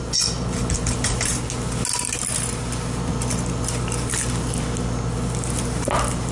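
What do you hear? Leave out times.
Raw marinated chicken pieces handled and pushed onto a wooden skewer: scattered soft wet squelches and short clicks, with a few taps against a glass baking dish, over a steady low hum.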